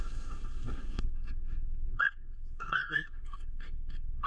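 Miniature schnauzer giving a few short, high-pitched barks, starting about two seconds in, with another near the end, held back rather than full-throated.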